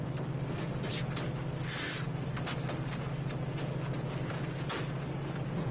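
A loud, steady low hum throughout, with a few brief scrapes and clicks as a small hand tool works at a plastic connector's pins.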